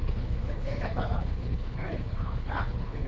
Next to the pier, In the bus station, Traffic Sound, Hot weather